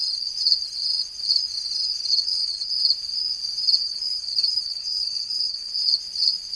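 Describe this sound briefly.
Crickets chirping: a steady, high-pitched trill with a regular pulse.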